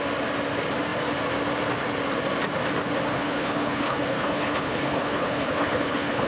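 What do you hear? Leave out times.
Rail-mounted tie-removal machine running steadily, its engine and hydraulics giving an even mechanical noise with a steady hum, as it works to pull out old crossties.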